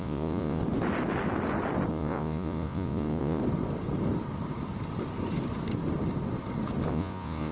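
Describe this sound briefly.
Wind buffeting the microphone of a handlebar-mounted GoPro on a moving bicycle, a loud, gusting low rumble with road noise underneath.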